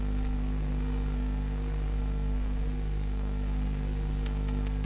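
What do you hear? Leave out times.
Steady electrical mains hum with several fixed overtones.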